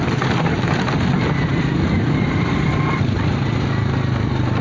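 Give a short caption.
Small motorcycle engine running steadily under way on a rough dirt trail, with a high whine over it for stretches and clattering from the bike over the bumps.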